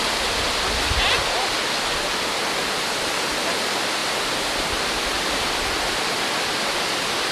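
Steady, even rush of a broad waterfall made of many thin streams of spring water falling from a cliff face.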